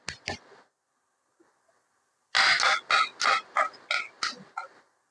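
A spoon clicking, tapping and scraping against a bowl as cornflour is spooned over marinating chicken legs. There are three quick clicks at the start, then after a gap a run of about a dozen sharp taps, and one more near the end.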